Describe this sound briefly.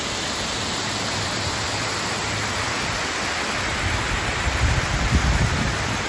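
Small waterfall and rocky creek rushing steadily, a constant even hiss of falling and tumbling water.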